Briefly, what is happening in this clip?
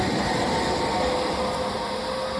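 Articulated low-floor electric trams passing on curved track: a rumble of wheels on rail, with thin wheel squeal gliding in pitch as they take the curve.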